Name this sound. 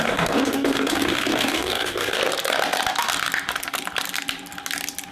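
shredder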